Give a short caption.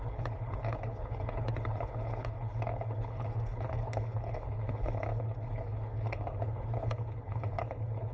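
Ride noise picked up by a bicycle-mounted GoPro Hero 4: a steady low rumble from rolling over a concrete sidewalk, with constant clattering and many small knocks from bumps and vibration of the mount.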